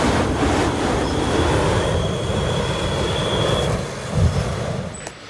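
XM42 Lite handheld flamethrower firing a jet of burning fuel: a steady rushing noise that dies down about four seconds in.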